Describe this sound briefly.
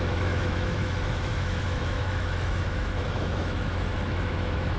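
Motorcycle engine running steadily at cruising speed, with wind rushing over the handlebar-mounted microphone.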